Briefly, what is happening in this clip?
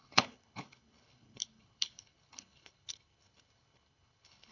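Plastic LEGO bricks clicking and clattering as a small brick car is handled and pieces are fitted onto it: irregular sharp clicks.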